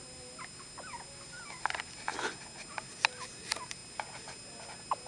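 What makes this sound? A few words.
puppy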